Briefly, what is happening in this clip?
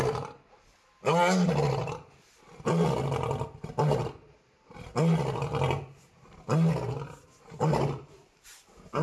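Male lion roaring in a bout.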